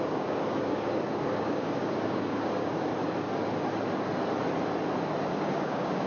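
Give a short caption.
Steady, loud din of running machinery in a container ship's engine room, a dense noise with a faint low hum beneath it.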